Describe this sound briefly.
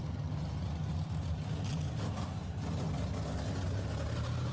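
Several dirt-track modified race cars running on a dirt oval: loud, steady engine noise from the pack.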